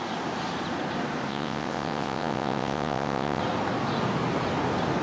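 Outdoor ambience: a steady rushing noise that grows slowly louder, with a few faint, short bird chirps.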